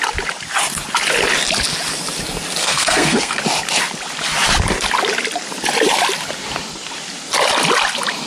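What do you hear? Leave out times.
A hooked river fish splashing and thrashing at the surface as it is played in close to the bank and lifted from the water, in irregular splashes and sloshes.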